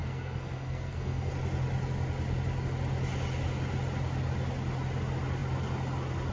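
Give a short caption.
City street traffic, led by a nearby double-decker bus's engine running with a steady low hum.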